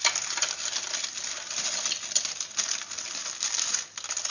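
Plastic wrapper of a cocoa biscuit packet crinkling as the biscuits are pulled out and dropped into a plastic chopper bowl, with scattered small clicks and knocks.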